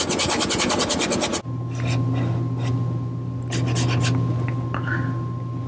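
Oil-paint brush scrubbing quickly back and forth on canvas, about a dozen short strokes a second. It stops abruptly before one and a half seconds in, leaving only faint scattered brush touches over a low steady hum.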